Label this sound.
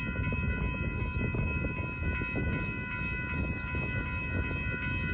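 crossing bell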